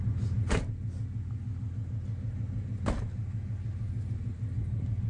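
The supercharged 5.4-litre V8 of a 2000 Ford F-150 SVT Lightning, Harley-Davidson Edition, idling with a steady low rumble; the owner says it makes no engine noises. Two sharp clicks come about a second in and again about three seconds in.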